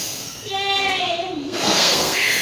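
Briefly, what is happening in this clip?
Dry shelled corn kernels pouring and sliding in a hissing rush as they are heaped over a person lying in the grain, in two spells with a lull between.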